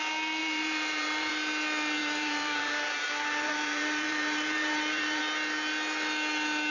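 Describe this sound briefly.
Electric angle grinder with a polishing pad running at steady speed, a continuous motor whine with the pad rubbing along a chrome exhaust pipe as it buffs off blue heat discoloration.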